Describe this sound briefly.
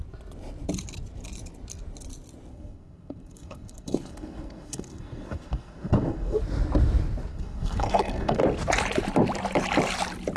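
Water sloshing and splashing as a barramundi is held by the jaw in the water at the side of a boat for release, with scattered light knocks from handling on the boat.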